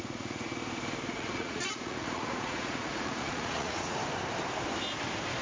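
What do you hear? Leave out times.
Steady highway traffic: motorcycles, scooters, buses and trucks passing close by. Horns toot now and then.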